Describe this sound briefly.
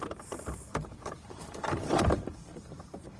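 A plastic boat seat is slid onto its metal seat-base bracket, giving small scrapes and clicks.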